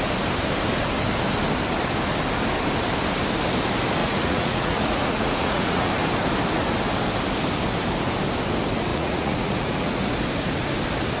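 Waterfall: white water pouring over rocks close by, a loud, steady rushing that does not change.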